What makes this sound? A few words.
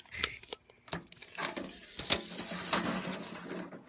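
tape measure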